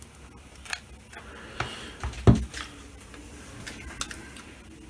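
Handling sounds at a workbench: scattered light clicks of a plastic hot glue gun and a clock movement being worked, with one louder dull knock about two and a half seconds in as a piece is set down on the table.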